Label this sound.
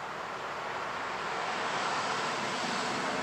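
outdoor ambience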